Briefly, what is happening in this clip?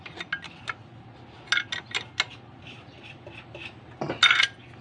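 A steel timing chain and a hand tool clinking against the camshaft sprocket of a Nissan GA16 engine as the chain is fitted, in irregular bursts of light metallic clinks.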